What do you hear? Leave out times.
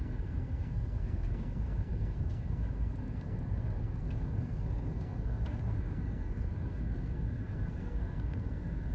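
A Jeep being driven, heard from inside the cabin: a steady low rumble of engine and tyres, with a few faint ticks scattered through it.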